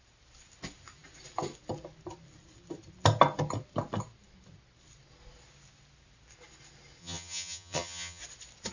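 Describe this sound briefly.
Light knocks and scrapes of a two-stroke snowmobile engine cylinder being handled on its crankcase.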